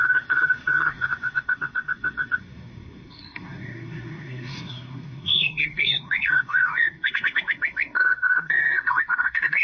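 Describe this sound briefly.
White-rumped shama singing loudly.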